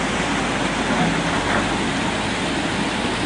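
Fast-flowing mountain stream rushing over rocks and flood debris: a steady, loud rush of white water.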